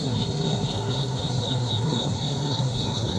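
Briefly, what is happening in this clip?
Crickets chirping in a fast, steady pulsing trill, with a few short bird chirps, over a low distant rumble that slowly grows louder: diesel locomotives, still out of sight, accelerating back up to track speed.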